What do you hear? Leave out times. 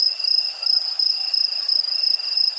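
Crickets chirping in a steady, high, pulsing trill.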